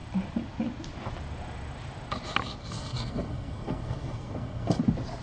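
Kittens playing with toys on a shaggy rug: soft scratching, rustling and small thumps, with a brief louder scratchy rustle about two seconds in and a few light knocks near the end.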